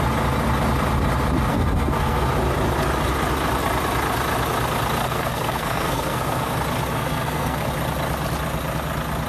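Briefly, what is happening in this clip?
Volvo FH500's 13-litre straight-six diesel idling steadily.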